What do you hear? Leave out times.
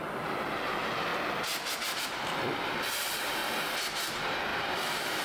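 Cutting torch hissing steadily as it burns through the rusted, seized exhaust Y-pipe flange bolts.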